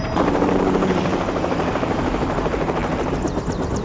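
Helicopter in flight, the fast steady chop of its rotor blades coming in loud about half a second in.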